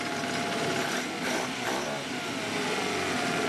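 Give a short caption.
Honda 15 hp four-stroke outboard motor running in a test tank. It is revved up and down a couple of times on the tiller throttle, so its pitch rises and falls.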